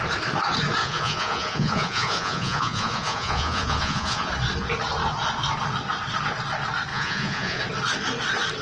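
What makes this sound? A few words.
toothbrush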